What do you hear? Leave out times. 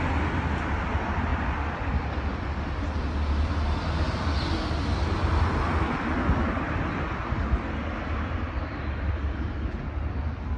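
City street traffic noise: a steady low rumble.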